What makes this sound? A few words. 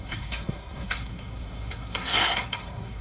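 spatula scraping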